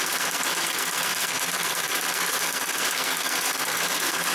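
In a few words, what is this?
sewing machine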